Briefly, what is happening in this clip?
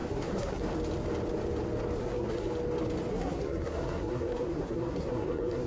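Nanbu Jūkan Railway railbus heard from inside the cab as it runs.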